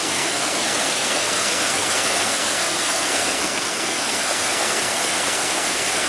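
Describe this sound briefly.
Partly iced-over waterfall pouring: a loud, steady rush of falling water.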